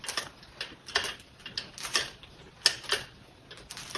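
A string of irregular sharp metal clicks from a wrench turning a stiff bolt into a metal table frame. The bolt is binding and takes a lot of force, which the assembler puts down to the threads on this side.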